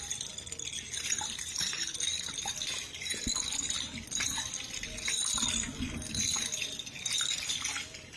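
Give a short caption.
Close-miked ASMR trigger sounds: a dense, continuous stream of small crisp clicks and crackles.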